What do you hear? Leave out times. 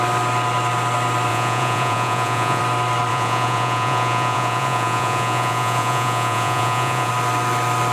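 Milling machine spindle running steadily while a drill bit bores a pin hole through an AR-15 front sight block. It is a constant low hum with several steady higher tones, unchanging throughout.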